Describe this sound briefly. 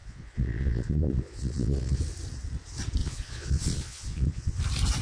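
Siberian husky panting close by, over a low, uneven rumble on the microphone.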